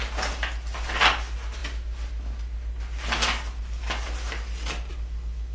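Paper sheets rustling and being handled on a table in several short bouts, the loudest about a second in, over a steady low electrical hum.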